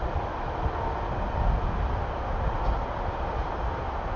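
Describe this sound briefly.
Long-eared owl calling: a run of soft, low hoo-hoo hoots.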